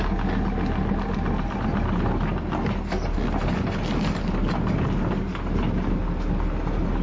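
Case compact track loader's diesel engine running steadily while the machine moves over gravel carrying a stone slab on its forks, with irregular clatter and clicks from the tracks and stones.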